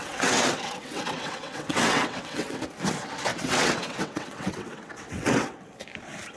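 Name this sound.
snow shovel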